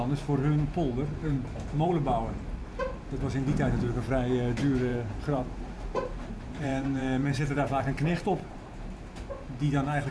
Molenaar Kees vertelt over de poldermolen vroeger